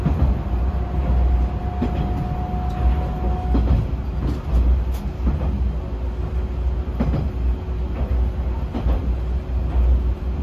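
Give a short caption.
YR-880 diesel railcar heard from inside its driver's cab while running: a steady low rumble of engine and wheels, with wheels clicking over rail joints now and then.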